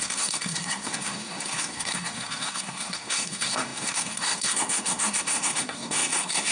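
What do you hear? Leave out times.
Mini rotary tool with a small cutting disc whining as it cuts a balsa strip.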